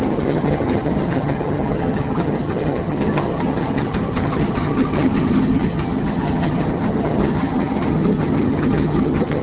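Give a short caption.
Mumbai suburban electric local train running at speed, heard from its open doorway: a steady rumble of wheels clattering over rail joints.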